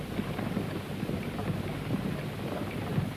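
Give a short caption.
Footsteps of several soldiers crunching and scuffing over rough, grassy mountain ground in a dense run of irregular crackles, over a steady low rumble.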